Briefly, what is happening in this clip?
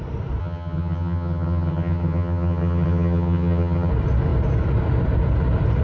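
Steady low machinery rumble with a constant hum from the moored cruise ship Asuka II, whose funnel is exhausting while it runs at the berth.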